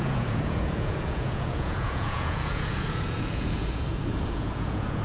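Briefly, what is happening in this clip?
Road traffic on a city street: a steady rumble of passing cars and motorbikes.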